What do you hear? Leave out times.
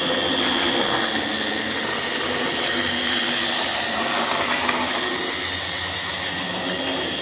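Small electric motor of a model railway tank locomotive whirring steadily as it runs, its wheels and its coaches' wheels rumbling along the track. The locomotive has just been repaired and serviced.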